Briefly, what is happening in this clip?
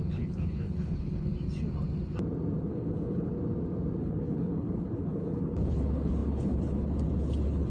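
Steady airliner cabin noise from a passenger seat, the constant sound of the engines and airflow strongest in the low range. The level shifts in steps several times where clips are cut together.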